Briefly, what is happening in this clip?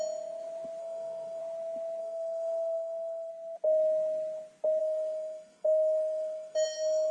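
Alfa Romeo Giulia Quadrifoglio's instrument-cluster warning chime: a couple of clicks.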